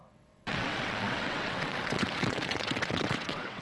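Stormy seafront: wind and rough sea washing against a harbour quay, a dense rushing noise full of small crackles. It starts about half a second in and fades away near the end.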